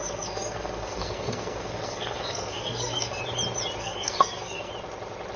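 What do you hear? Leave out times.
Onions being stirred with a wooden spoon in oil in an electric pressure cooker's inner pot, with a few sharp knocks of the spoon against the pot, over a steady low hum. Birds chirp in the background throughout.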